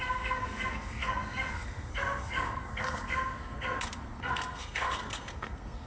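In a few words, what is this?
dog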